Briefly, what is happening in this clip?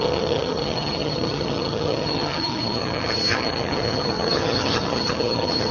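Vacuum cleaner running steadily with a wavering whine, its nozzle scratching and rubbing over a microfibre sofa cushion.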